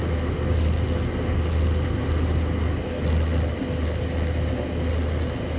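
John Deere 9570 combine running steadily while harvesting soybeans, heard from inside the cab: a deep, even engine drone with a steady higher whine over it.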